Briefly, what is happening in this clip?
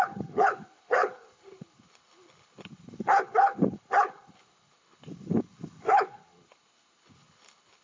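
German Shepherd barking loudly, in quick runs of three or four barks separated by short pauses.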